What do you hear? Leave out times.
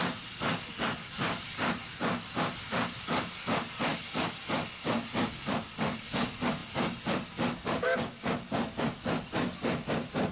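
J94 'Austerity' 0-6-0 saddle-tank steam locomotive starting a heavy train up a 1-in-50 gradient.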